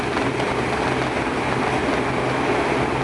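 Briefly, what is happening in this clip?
ATR 72-600's twin Pratt & Whitney PW127M turboprops at takeoff power during the takeoff roll, a loud, steady propeller and engine drone heard inside the cabin beside the wing.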